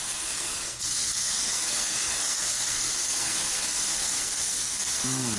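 Steady, fairly loud hiss that starts abruptly about half a second in, with a short falling hum from a person's voice near the end.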